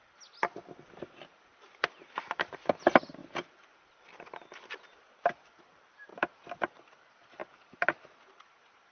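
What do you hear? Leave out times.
Flat stones being fitted by hand.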